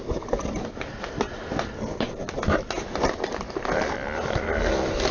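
Crumpled brown packing paper rustling and crinkling as it is pulled out of a cardboard box, with scattered light clicks and scrapes of the cardboard.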